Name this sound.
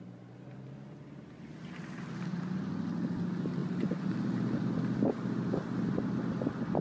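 car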